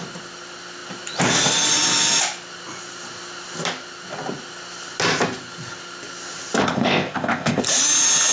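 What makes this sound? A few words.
cordless drill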